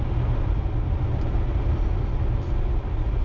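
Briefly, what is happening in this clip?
Steady low rumble of a car driving at highway speed: tyre, road and engine noise heard from inside the cabin.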